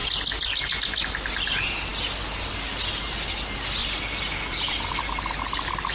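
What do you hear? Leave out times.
Jungle ambience of calling frogs, insects and birds.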